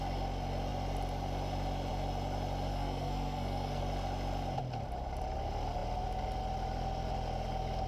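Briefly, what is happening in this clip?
Engine of a plow vehicle running steadily under load while it pushes snow with its front blade.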